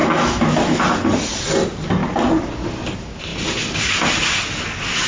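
A cloth wiping across the plastic top of an Epson EcoTank L3156 printer in quick strokes, then the printer's scanner lid being lifted open.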